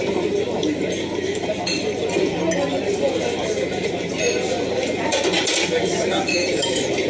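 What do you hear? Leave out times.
Cutlery clinking against dishes in scattered sharp taps as someone eats, over a steady murmur of restaurant chatter.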